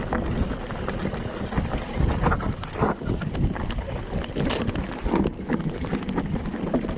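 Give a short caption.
Mountain bike clattering over a rocky singletrack at speed, tyres crunching on stones and gravel with rapid knocks from the frame and chain.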